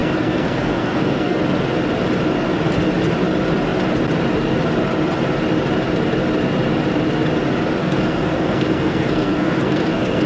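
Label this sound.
tractor engine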